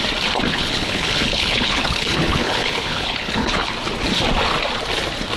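Mountain bike riding over wet, muddy trail: the hiss and splash of tyres through mud and puddles, with scattered knocks and rattles from the bike over roots and rocks.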